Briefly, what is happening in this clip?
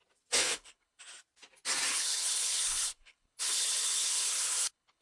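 Hand-tool and metal-part work on a motorcycle's rear wheel and axle.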